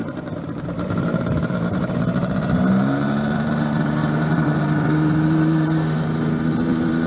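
Single-seat homemade ultralight's propeller engine running steadily, its pitch stepping up about three seconds in and then holding.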